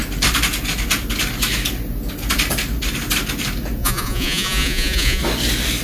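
Steady low hum with many faint, scattered light clicks, and a single sharp knock near the end.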